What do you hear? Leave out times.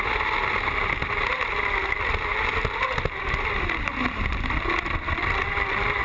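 Carcross buggy's engine racing on a dirt track, heard from onboard: the revs repeatedly drop and climb again as the car lifts off and accelerates through the corners and straights.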